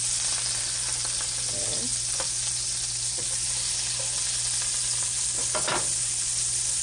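A pancake and a pat of melting butter sizzling in a nonstick frying pan: a steady frying hiss. A brief clatter of utensils about five and a half seconds in is the loudest moment.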